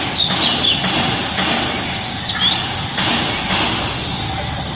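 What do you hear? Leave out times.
Outdoor ambience of insects droning steadily, with a few short, high bird chirps scattered through.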